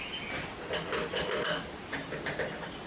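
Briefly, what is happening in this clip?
Irregular knocks, clinks and clicks of someone working around an old tractor, in two short clusters.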